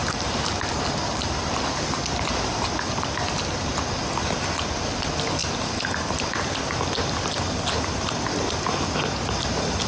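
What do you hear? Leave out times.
Small dog licking and nibbling at a sleeping man's face: faint, irregular wet clicks and smacks scattered throughout.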